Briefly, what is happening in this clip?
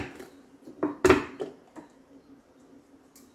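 Glass food-storage container with a snap-lock plastic lid being handled on a stone countertop: a string of sharp clicks and knocks from the lid latches and the glass.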